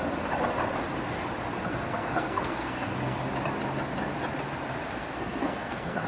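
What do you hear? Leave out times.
Articulated tram running on street track through a curve, its wheels clicking over rail joints and points, over a steady rumble of road traffic.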